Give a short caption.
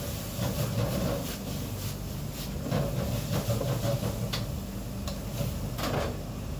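Restaurant kitchen at work: a steady hum and hiss of running equipment.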